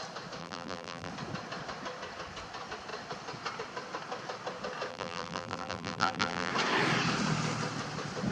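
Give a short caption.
Komatsu PC200 hydraulic excavators' diesel engines running as the machines dig.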